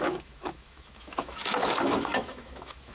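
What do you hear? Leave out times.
Someone tending a wood-fired oven, making scattered knocks and clatter of wood and metal.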